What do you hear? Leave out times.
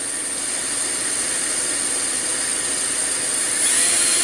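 Small brushless motors and propellers of a King Kong GT 110 micro quadcopter spinning at low speed on a bench.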